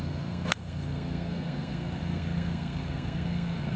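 A golf club strikes the ball on a full approach swing: one sharp click about two-thirds of a second in. A steady low mechanical hum runs underneath.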